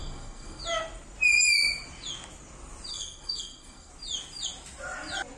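Rose-ringed parakeet calling with short, high chirps that slide downward, mostly in quick pairs, and one louder, longer call about one and a half seconds in.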